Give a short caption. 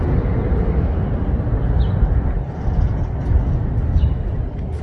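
Street traffic: a vehicle passing.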